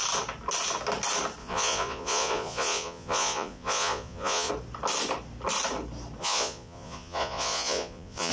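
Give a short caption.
Socket ratchet wrench clicking in repeated short strokes as it turns a nut on a washer-dryer's heater housing.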